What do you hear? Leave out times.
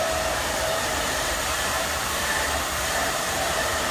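Handheld hair dryer running steadily, loud, a rush of air with a faint steady whine, blowing out a hairpiece.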